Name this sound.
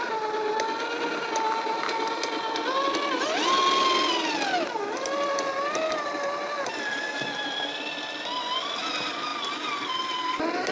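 RC car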